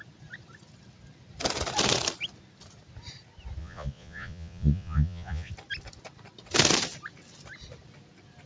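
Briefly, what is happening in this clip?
Grey francolin foraging close by, giving low clucking calls, with many small ticks.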